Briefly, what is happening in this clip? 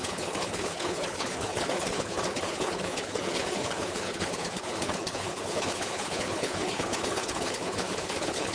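Front-loading washing machine spinning hard with a heavy object loose in its drum: a steady, dense clatter of the load banging around and the cabinet rattling as the badly unbalanced machine shakes itself apart.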